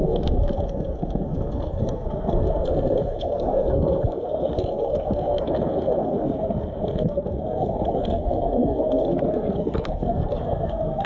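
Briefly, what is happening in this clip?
Muffled underwater water noise picked up by a submerged camera: a steady dull rushing and gurgling.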